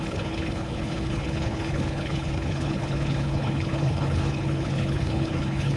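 A motor running steadily at idle: a constant low hum with a steady tone, joined by a second, lower tone about a second in.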